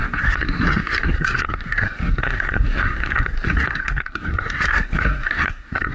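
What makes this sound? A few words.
fabric rubbing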